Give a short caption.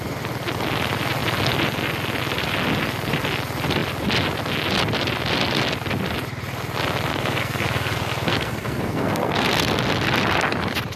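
A vehicle's engine running as it drives along a rough dirt track, with wind rushing over the microphone and short knocks from the bumps.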